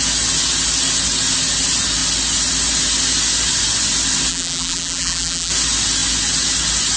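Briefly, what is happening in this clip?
A steady, even hiss with a faint low hum beneath it, unchanging throughout.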